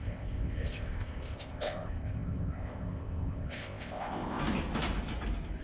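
Mongrain hydraulic elevator with a steady low machinery hum, a sharp click about one and a half seconds in, then the cab's steel doors sliding open over the last two seconds.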